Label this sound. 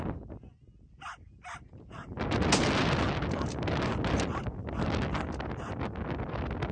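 rifle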